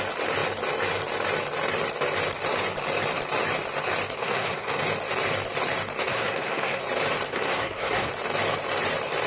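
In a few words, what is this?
cigarette machine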